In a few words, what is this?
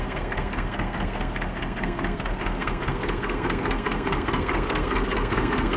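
tractor engine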